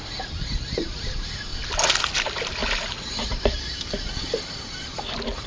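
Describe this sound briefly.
Water sloshing and splashing against a small fishing boat.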